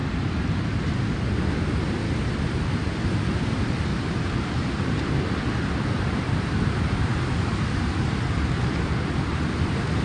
Tandel, Luxemburg - Longsdorf, wheat field in the wind
An einem Weizenfeld an einem windigen Sommertag. Der Klang des Windes in den bewegten Weizenähren.
At a wheat field on a windy summer day. The sound of the wind moving wheat ears.